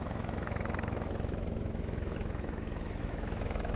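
Helicopter flying low, its rotor blades chopping steadily over the engine noise.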